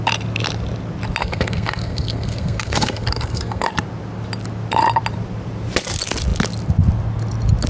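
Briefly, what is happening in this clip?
Boot soles crushing a large spiny seashell on concrete: a run of sharp cracks and crunches as the shell breaks apart, over a steady low hum.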